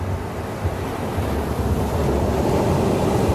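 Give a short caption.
Ocean surf breaking and washing up a sandy beach: a steady rushing wash that slowly swells louder.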